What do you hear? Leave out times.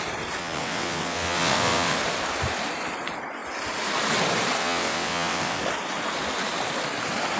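Small Baltic Sea waves breaking and washing over a pebble beach.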